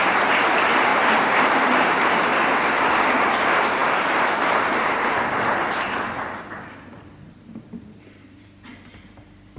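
Concert-hall audience applauding, dying away about six and a half seconds in, followed by quiet with a few faint clicks.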